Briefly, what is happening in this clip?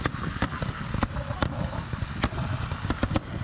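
Fireworks display.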